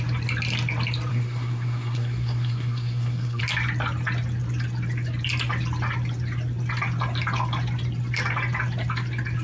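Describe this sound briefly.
Washing machine drain pump humming steadily while it pumps water out through a drain hose whose end is wrapped in a sock lint filter, the water spilling and splashing into a utility sink.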